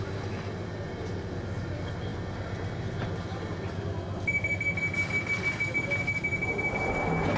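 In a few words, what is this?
subway train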